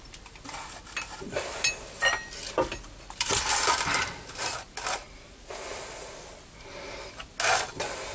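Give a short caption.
Steel and cast-iron drill-grinder parts being handled and set down: scattered clanks, knocks and scraping.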